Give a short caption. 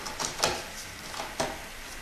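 Hand-held can opener being worked around the rim of a food tin: a run of irregular clicks and crunches as the blade cuts the lid.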